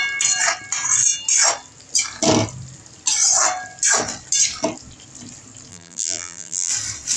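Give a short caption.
Metal slotted spoon scraping and stirring thick chutney in a metal kadai.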